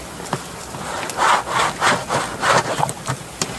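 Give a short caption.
Plastic cup pressed and twisted down through soft bannock dough onto a flour-dusted metal pan, cutting out rounds.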